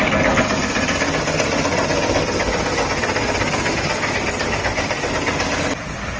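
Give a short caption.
Bizon Super Z058 combine harvester running while harvesting rapeseed: a steady drone of the engine and threshing machinery. The sound changes abruptly a few times as the shots change.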